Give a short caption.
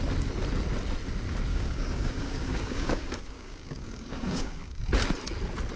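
Mountain bike being ridden on a dirt trail: steady rumble of tyres and wind.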